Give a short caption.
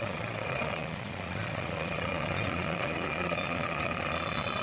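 Tour bus diesel engines running in an open lot.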